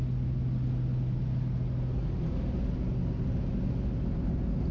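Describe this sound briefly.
Single-engine light aircraft's piston engine and propeller, heard from inside the cabin.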